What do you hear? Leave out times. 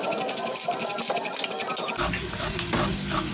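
Cabbage being grated on a metal box grater into a glass bowl.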